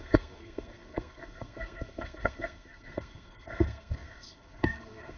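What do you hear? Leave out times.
Small waves lapping at the riverbank: irregular soft clicks and splashes, with low bumps and a faint steady high whine underneath.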